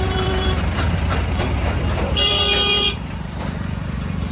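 Vehicle horn honking twice, a short fainter toot near the start and a louder, longer blast about two and a half seconds in, over a steady low rumble of heavy vehicle engines.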